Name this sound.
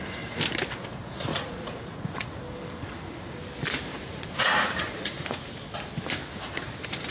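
footsteps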